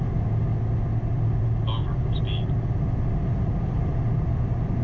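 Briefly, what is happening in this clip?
Steady road noise inside a moving car's cabin: a deep rumble of tyres and engine at a constant cruising speed.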